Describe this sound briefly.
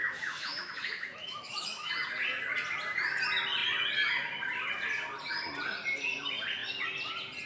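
Several white-rumped shamas singing at once in a dense, unbroken stream of varied whistled phrases and rapid repeated notes, the caged birds singing against each other in competition.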